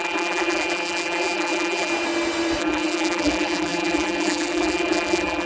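Corded electric drill running steadily at full speed, boring the entrance hole through the wooden front of a birdhouse. The motor stops right at the end.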